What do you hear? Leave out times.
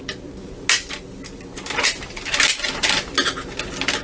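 Irregular sharp clicks and knocks of the Kyocera printer's plastic panels and parts being handled and unclipped by hand, over a steady low hum.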